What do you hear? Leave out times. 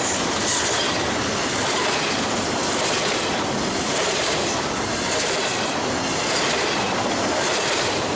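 Double-stack intermodal freight train passing close by at speed: a steady, loud rumble and rattle of steel wheels on the rails, with a regular clickety-clack as the well cars' wheels cross rail joints.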